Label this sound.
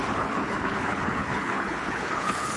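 traffic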